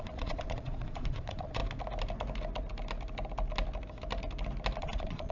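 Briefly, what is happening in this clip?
Continuous fast typing on a Monstagear NINJA87 Alu XO aluminium tenkeyless mechanical keyboard fitted with stock, unlubed Healios v2 silent linear switches and stock hybrid stabilizers: a dense, irregular run of keystroke clacks.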